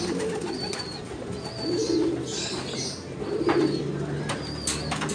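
Racing pigeons cooing, a low rolling coo every second or two, with a few faint high chirps and light clicks. A sharp knock right at the end.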